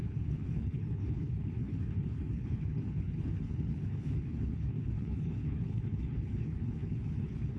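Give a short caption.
Steady cabin drone of a turboprop airliner in flight: engine and airflow noise heard from a window seat, a loud, even low rumble.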